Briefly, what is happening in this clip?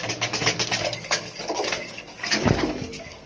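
Domestic pigeons cooing over and over, low rolling coos overlapping, with scattered sharp clicks and knocks.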